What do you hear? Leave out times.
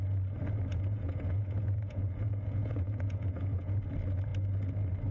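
Loud, steady low rumble of bicycle tyres rolling on a paved path, with frame vibration carried up the seat post into a GoPro in its housing, and small rattles and clicks throughout.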